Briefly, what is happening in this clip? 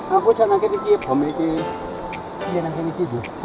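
Insects droning continuously at a high, steady pitch, with softer wavering sounds lower in pitch coming and going.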